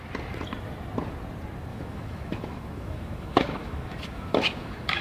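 Tennis ball being hit: two sharp knocks, a little past three and a half seconds in and about a second later, over steady outdoor background noise.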